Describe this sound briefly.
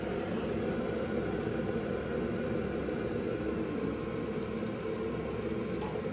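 A steady, fairly loud machine-like whir that runs on without a break.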